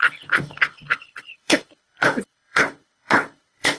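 A man laughing into a close microphone in short, breathy bursts, each one sharp and separate, quicker at first and then about two a second.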